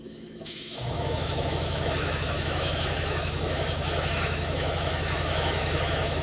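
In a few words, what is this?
airbrush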